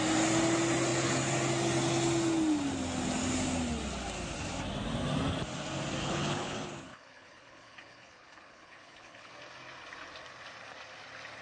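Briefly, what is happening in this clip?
Mitsubishi Triton pickup's engine revving up and down as it drives through deep mud.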